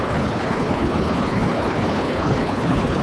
瀑布路, 烏來里, Wulai District - Sound of water and bird
Facing the waterfall, Traffic sound, Birds call
Zoom H2n MS+ XY
New Taipei City, Taiwan, 5 December 2016, ~08:00